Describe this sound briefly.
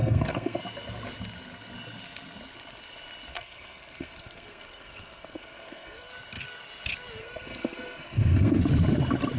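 A scuba diver's exhaled breath bubbling out of the regulator, heard underwater.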